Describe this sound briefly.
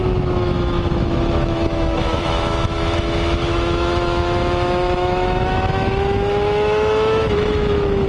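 Yamaha R6 race bike's EDR-built inline-four engine at high revs on track, its pitch climbing and falling through the corners with several quick gear changes that step the pitch suddenly, over steady wind rush.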